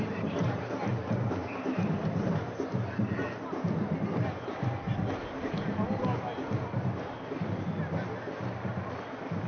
G20 protest - tent village on Bishopsgate - G20 protest - drummers, more helicopters
UK